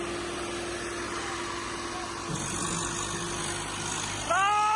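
Swaraj 855 FE tractor's three-cylinder diesel engine running steadily, pulling under load in a tractor tug-of-war. About four and a half seconds in, a loud drawn-out call rises in pitch and then holds over the engine.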